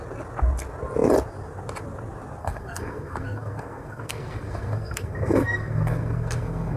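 Close-miked eating sounds: quiet chewing and small mouth clicks, with a metal spoon moving through a steel pan of curry. Two louder brief scraping noises stand out, about a second in and again near the end.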